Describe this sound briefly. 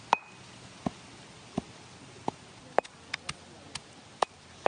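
A long stone pestle pounding coriander seeds in a stone mortar.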